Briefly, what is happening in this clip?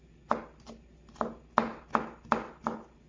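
Chef's knife chopping garlic on a plastic cutting board: quick runs of sharp knocks on the board.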